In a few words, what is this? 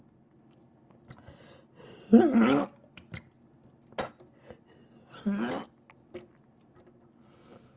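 human voice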